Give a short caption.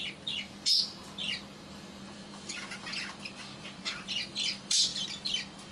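Pet budgerigars chirping and chattering in rapid short high notes.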